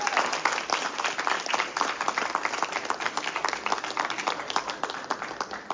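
Audience applauding in a hall, with a held high cheer at the very start; the clapping thins and dies away near the end.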